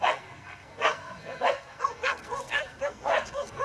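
Small dog barking repeatedly in short, high barks, about a dozen, coming faster in the second half, while running an agility course.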